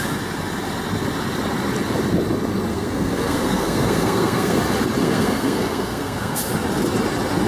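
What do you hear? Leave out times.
Heavy semi-trailer dump truck's diesel engine running steadily as it drives slowly over rough dirt ground. A few short, sharp sounds cut in over the engine.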